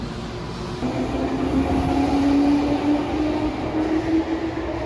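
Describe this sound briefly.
Keihan electric train running, heard from inside the passenger car as a steady rumble.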